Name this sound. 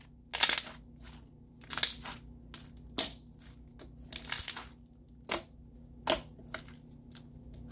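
slime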